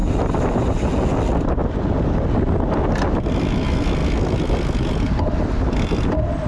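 Wind buffeting the microphone of a rider on a moving gravel bike: a loud, steady low rumble with hiss above it.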